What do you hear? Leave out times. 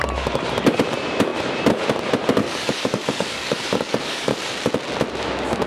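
Fireworks going off in a continuous barrage: a dense, unbroken string of bangs and crackling from aerial bursts.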